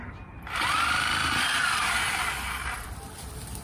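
Electric reciprocating saw cutting at the base of a spruce tree: it starts about a second in as one burst, its motor pitch rising and then falling as it slows and fades out over about two seconds.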